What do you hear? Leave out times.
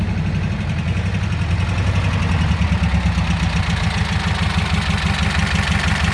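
1967 Porsche 912's air-cooled flat-four engine idling steadily shortly after a cold start.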